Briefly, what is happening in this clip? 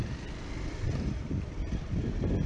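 Bajaj Pulsar 150 motorcycle's single-cylinder engine running steadily while riding, heard from the rider's seat.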